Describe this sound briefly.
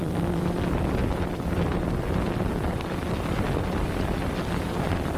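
Quadcopter drone's motors and propellers humming steadily, heard through its own onboard camera, with a slight waver in pitch and wind buffeting the microphone.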